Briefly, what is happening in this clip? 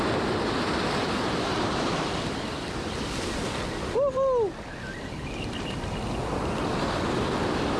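Ocean surf breaking and washing up a sandy beach, with wind buffeting the microphone; the wash swells and eases slowly.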